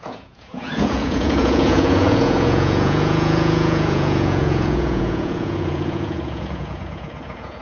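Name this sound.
lawnmower engine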